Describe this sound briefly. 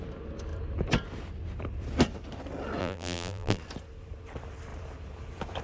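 Scattered sharp knocks and rattles of folded metal pop-up canopy frames in fabric carry bags being handled, carried and lifted into a pickup truck bed.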